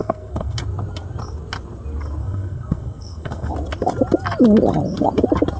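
Domestic pigeons cooing. About three seconds in, a run of loud, wavering coos begins and repeats; before that there are only scattered light clicks.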